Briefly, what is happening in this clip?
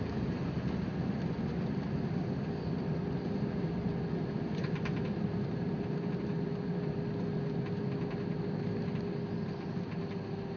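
Cabin noise in a Thai AirAsia Airbus A320-216 landing.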